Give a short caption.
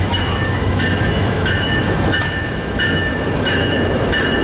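Tri-Rail double-deck commuter train pulling into the station and slowing: a steady engine rumble and the noise of wheels on rail as the coaches roll by, with brief high squeals as it brakes.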